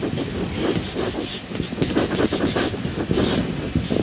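Marker pen writing on a whiteboard: faint, short strokes in quick succession, with a brief pause a little under two seconds in.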